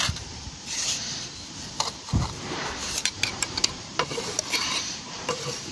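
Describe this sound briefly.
Trowel scraping and pressing a stiff, fine sand-and-cement mortar onto brick: an irregular run of short scrapes with light clicks of metal on masonry.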